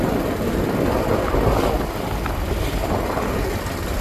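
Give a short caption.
Motorboat engine running steadily while under way on the river, with wind noise on the microphone.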